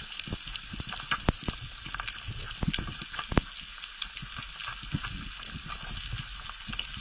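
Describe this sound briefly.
Underwater ambience over a rocky reef.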